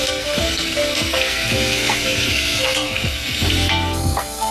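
Sliced onions sizzling as they sauté in an enameled cast-iron Le Creuset pot, with a spatula stirring them and scraping and tapping against the pot.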